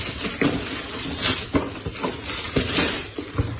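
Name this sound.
plastic bag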